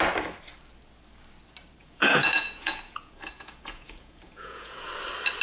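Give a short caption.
Cutlery clinking and scraping against a dish at irregular moments during a noodle meal.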